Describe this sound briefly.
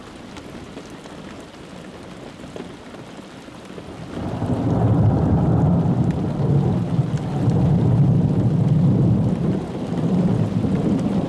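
Steady rain falling.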